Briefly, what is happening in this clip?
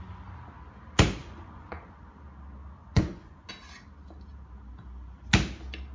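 Flat of a kitchen knife blade banged down on garlic cloves on a wooden cutting board to crush them: many sharp knocks at uneven intervals, sometimes two or three in quick succession.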